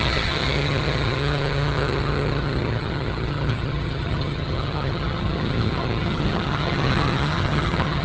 代天府, Jincheng Township - in front of the temple
in front of the temple, Traffic Sound